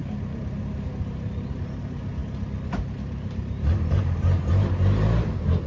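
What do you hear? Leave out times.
Pickup truck engine idling.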